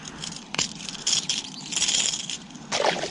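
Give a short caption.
Water sloshing and splashing around a kayak, with scattered clicks and knocks from handling a caught peacock bass and its lure.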